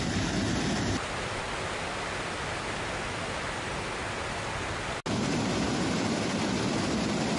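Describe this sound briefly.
Waterfalls rushing: a steady wash of falling water heard in five short takes, each cut off abruptly and replaced by the next at a slightly different level.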